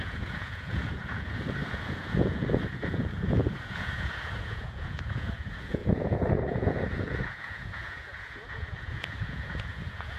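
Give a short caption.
Wind buffeting the microphone during a fast run down a snow slope, mixed with the continuous scrape of edges carving the snow.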